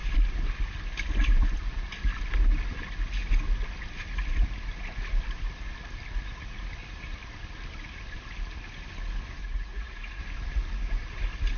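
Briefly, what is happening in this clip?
Shallow creek trickling over rocks, a steady hiss of running water. Irregular low thumps hit the microphone throughout, from the walking camera.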